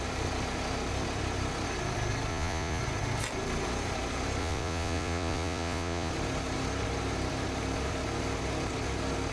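An AHP TIG welder's arc running a continuous weld on steel tubing: a steady buzzing hiss with a low hum underneath, with a brief break about three seconds in.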